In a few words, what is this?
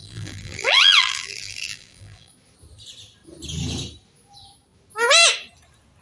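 parrot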